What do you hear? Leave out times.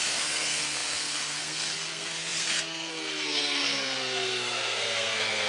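Two-stroke Stihl gas-powered rotary cut-off saw idling.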